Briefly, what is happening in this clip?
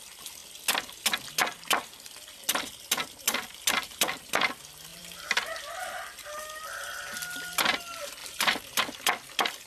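Machete chopping bamboo into pointed stakes on a concrete slab: sharp strikes in quick runs of several, with short pauses between.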